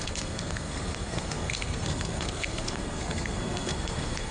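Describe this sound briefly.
A squirrel nibbling a piece of fruit held in its paws: quick, irregular little crunching clicks of its chewing, over a steady hiss.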